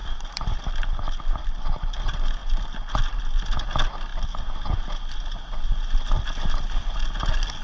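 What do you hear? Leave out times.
Rocky Mountain Thunderbolt mountain bike rolling fast over a dirt trail: a steady rush of tyres on dirt, broken by frequent knocks and rattles from the bike over bumps.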